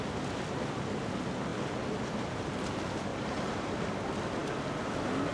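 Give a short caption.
Steady rush of sea water and wind: an even noise with no distinct events.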